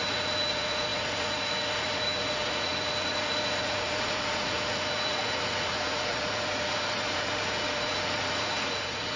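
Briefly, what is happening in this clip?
Steady machinery noise in a hot-coil spring forging plant, an even roar with a constant high whine and a low hum, unchanged throughout.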